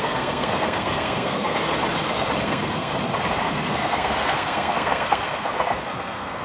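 Electric-locomotive-hauled passenger train running past close by, its wheels clattering over the rails, fading near the end.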